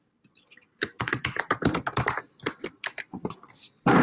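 Typing on a computer keyboard: a quick, irregular run of key clicks that starts about a second in.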